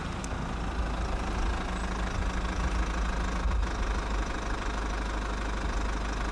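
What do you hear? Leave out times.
Steady engine-like running sound with a low rumble.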